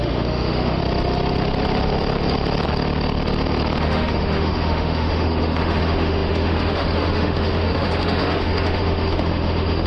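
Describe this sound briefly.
Go-kart engine running under way, its pitch sliding up and down with speed.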